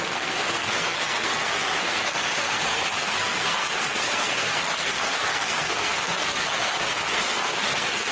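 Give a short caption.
A small, shallow stream flowing fast over rocks, making a steady, even rush of water.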